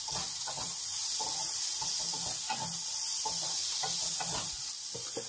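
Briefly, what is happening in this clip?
Chopped vegetables sizzling in hot oil in a kadai, a steady hiss, while a wooden spatula stirs them with repeated scrapes and taps against the pan.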